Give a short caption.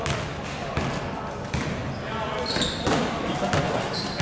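Basketball being dribbled on a hard gym floor, the bounces echoing around a large hall, with players' voices calling out across the court.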